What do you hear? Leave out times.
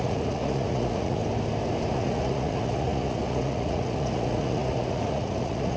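2005 Ford Ranger's engine idling steadily, heard up close from the open engine bay. The A/C compressor clutch is not yet engaging because the system is low on refrigerant and is being charged.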